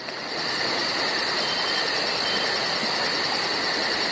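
A chorus of insects chirping, like crickets, in a fast even pulse of about five or six chirps a second over a steady shrill trill. It fades in over the first half second.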